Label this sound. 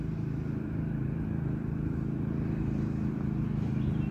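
engine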